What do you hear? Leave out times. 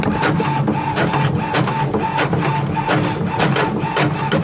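HP OfficeJet Pro 8035 all-in-one inkjet printer making a copy: its mechanism whirs with a rapid series of clicks while the page is scanned and printed.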